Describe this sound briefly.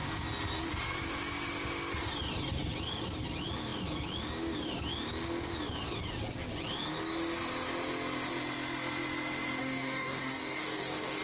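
Handheld electric drill running with a steady high whine while boring a hole.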